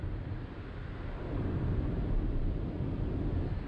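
Light rail train running, heard from inside the passenger car: a steady low rumble and rush of wheel and track noise as it pulls into a station.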